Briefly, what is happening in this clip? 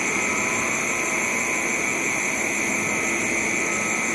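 Jet airliner's engines on approach: a steady high-pitched whine over a rushing roar.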